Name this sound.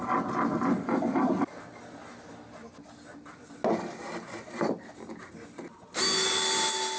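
wood scraper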